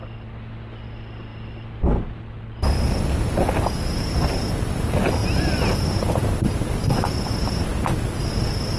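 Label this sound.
insect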